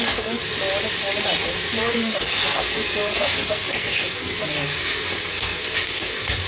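Beans frying in a pan with spices, sizzling steadily while a spatula stirs them, its edge clicking against the pan about seven times at irregular intervals.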